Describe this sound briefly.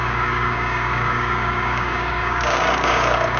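Bench grinder motor running with a steady hum.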